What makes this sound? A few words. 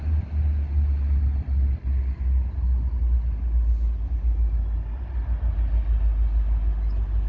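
train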